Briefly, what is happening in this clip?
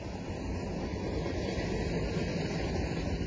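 CSX freight train's covered hopper cars rolling past, a steady rumble of steel wheels on the rails that grows slowly louder.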